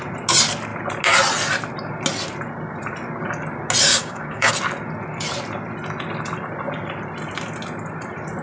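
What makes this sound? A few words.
ladle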